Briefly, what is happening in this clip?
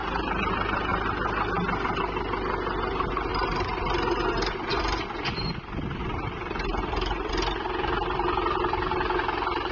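Mahindra 575 DI tractor's diesel engine running loud and steady under load as its 36-blade rotavator tills the soil, the note easing briefly a couple of times.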